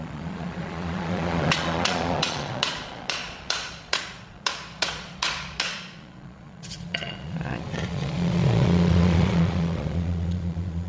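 A run of about ten sharp, evenly spaced knocks, a little over two a second, then two more a second later, as parts of a handheld wood router are tapped together during reassembly. A steady low hum runs underneath.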